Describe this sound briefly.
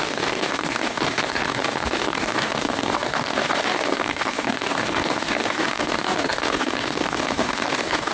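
Steady rain pattering, a dense run of small drop ticks over an even hiss.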